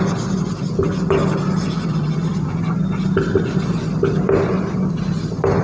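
Marker pen writing on a whiteboard: short, irregular strokes and taps of the tip against the board, over a steady low hum.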